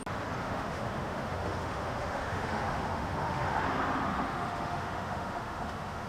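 Steady outdoor background rush, like distant road traffic, that cuts in shortly after the start, swells about three and a half seconds in and eases off again.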